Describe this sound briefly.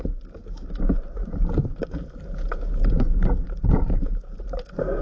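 Underwater sound from a diver's camera: muffled water movement and gurgling against the housing, with many scattered clicks and faint hum-like tones that rise and fall in loudness.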